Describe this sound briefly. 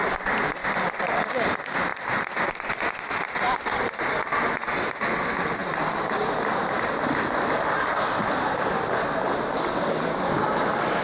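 Table tennis rally.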